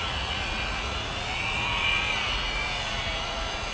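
Small handheld rotary tool running at high speed, its bit grinding out the inside of a rubber fuel-injector seal to enlarge it. A steady whine whose pitch sags slightly a couple of times as the bit bites into the rubber.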